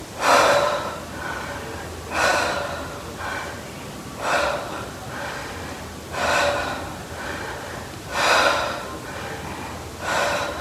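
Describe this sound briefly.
A woman breathing hard under the effort of dumbbell overhead presses in a V-sit.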